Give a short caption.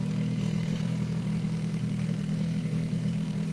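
Compact tractor engine running steadily under load while pulling a homemade crimper.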